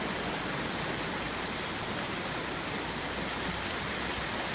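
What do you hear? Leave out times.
Steady wash of small surf breaking and running up the sand, a continuous even noise.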